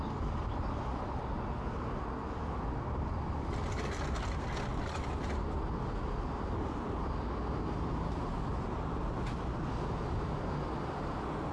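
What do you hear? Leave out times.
Steady low rumbling noise of riding an electric hire bike along a paved path.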